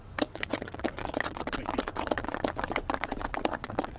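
Applause from a small group of people: many separate hand claps, thickening about a second in.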